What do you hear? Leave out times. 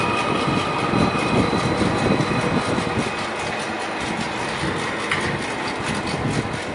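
Metal lathe running and cutting the rim of a large spinning steel disc, throwing off long curling chips: a steady machine rumble with a few faint, thin high tones from the cut.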